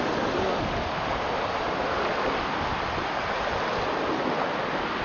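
Fast river water rushing over rocks in shallow rapids, a steady even rush.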